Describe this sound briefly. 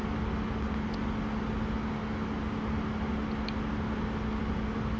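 Steady machinery hum with a constant low tone, unchanging in level.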